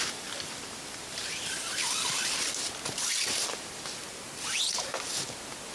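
Paracord ridgeline being pulled through the hands and tensioned: several short zipping rasps of cord sliding, one sweeping upward in pitch about four and a half seconds in, with the loudest about three seconds in.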